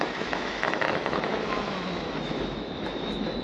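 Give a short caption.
Distant New Year fireworks.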